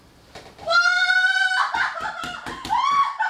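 A woman screaming in pain as her leg is bent up in a forced stretch: one long high-pitched scream about half a second in, then a run of broken, shorter cries with a few sharp knocks.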